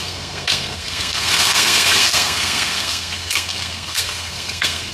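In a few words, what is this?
chopping wood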